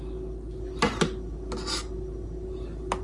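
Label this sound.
utensil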